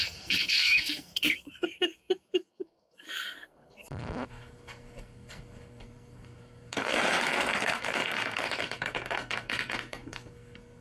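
A few short calls and a quick run of pings from Canada geese on ice. Then, after a pause, a loud rattling clatter of plastic disc cases knocking together in a tall stack, lasting about three seconds before stopping.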